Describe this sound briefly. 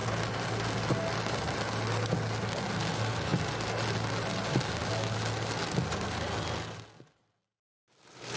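Heavy rain drumming on a car's roof and windscreen, heard from inside the cabin.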